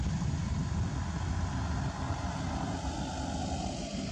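Airbus A320 jet engines running at take-off thrust as the airliner accelerates down the runway: a loud, steady, deep roar that eases slightly toward the end.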